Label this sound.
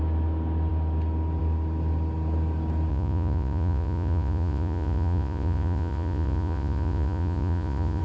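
outboard motor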